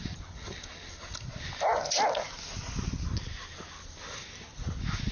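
A dog barking twice in quick succession, about one and a half seconds in, over rustling in the grass.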